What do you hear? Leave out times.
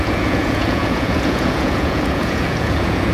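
Police launch's inboard engine running steadily as a low hum, growing a little louder as the boat comes closer, over a hiss of wind and water.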